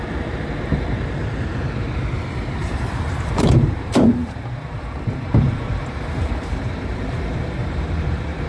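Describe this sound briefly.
Scania R truck cab door being opened.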